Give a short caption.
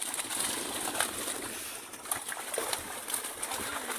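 Water splashing and fish thrashing in the shallows as a seine net is hauled onto a riverbank, many short splashes over a steady wash, with a bird cooing in the background.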